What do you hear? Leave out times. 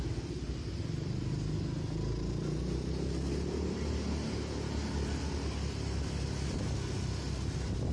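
Steady motor rumble of a slow ride among motorbike traffic on a narrow street, with wind on the microphone and a few scooters passing.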